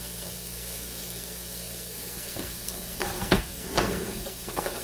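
Comb tooth mushrooms sautéing in butter in frying pans on a gas stove, a faint steady sizzle over a low hum. A few light knocks of cookware come a little past halfway through.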